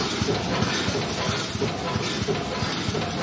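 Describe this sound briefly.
Wire mesh welding machine running: a steady mechanical clatter of dense, irregular knocks.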